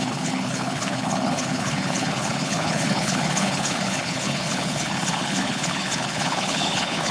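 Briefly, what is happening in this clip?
RAF AgustaWestland AW101 Merlin helicopter taxiing with rotors turning: the steady whine of its three turboshaft engines under a rapid, even beat from the rotor blades.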